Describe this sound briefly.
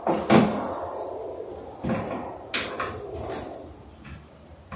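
Handling noises from electrical wiring work at a wall stud: rustling and scraping, with a few sharp clicks and knocks.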